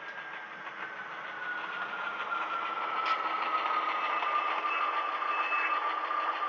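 Model Pennsylvania RS1 diesel locomotive's sound decoder playing diesel engine sound through its onboard speaker as the loco runs. The sound grows louder about halfway through as it approaches, over a whine that slowly falls in pitch.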